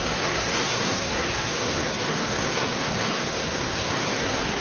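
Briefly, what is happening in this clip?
Steady rushing of whitewater: a fast creek pouring through rapids over boulders.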